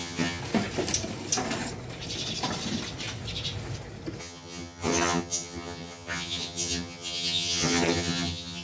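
Many caged songbirds chirping and twittering at once, with light taps and fluttering from birds moving about in their cages. Two louder sounds stand out, about four and a half and seven and a half seconds in.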